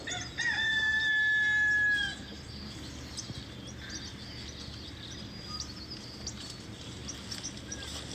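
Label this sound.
rooster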